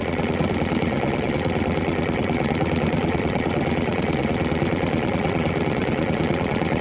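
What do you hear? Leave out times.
Carette toy hot air engine running steadily, its piston, crank and flywheel linkage making a rapid, even mechanical clatter.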